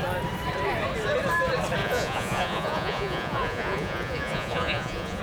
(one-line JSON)
{"title": "Hasenheide, Berlin, Deutschland - party crowd", "date": "2020-06-21 21:55:00", "description": "because of the lack of open clubs during the pandemic, the international party crowd has shifted to parks. The pressure on the green patches within the city during this spring have been immense, parks are wasted and polluted, and drying out because of missing rain.u\n(SD702, Sennheiser MKH8020)", "latitude": "52.48", "longitude": "13.41", "altitude": "48", "timezone": "Europe/Berlin"}